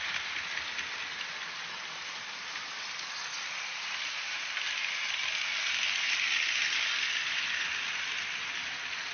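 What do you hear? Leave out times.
A long Märklin HO model freight train, hauled by a BR 53 articulated steam locomotive, rolling on metal M-Track: a continuous rattling clatter of wheels on the rails. It swells and ebbs as the train comes closer and moves away.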